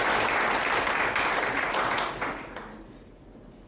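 Audience applauding, dying away about two and a half seconds in.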